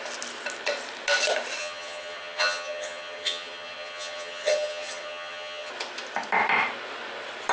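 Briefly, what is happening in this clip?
Wooden spoon and spatula tapping and scraping against a glass mixing bowl and a ceramic quiche dish as a thick egg-and-vegetable mixture is spooned in and spread.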